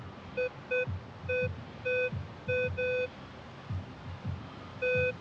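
Metal detector giving short, mid-pitched beeps as its coil sweeps over a buried target beside a dug hole, about eight beeps singly and in pairs with a pause in the middle: the detector signalling metal still in the ground.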